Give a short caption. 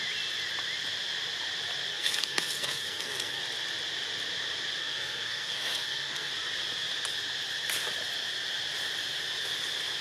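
Steady high-pitched drone of an insect chorus (crickets or cicadas) that does not change in pitch.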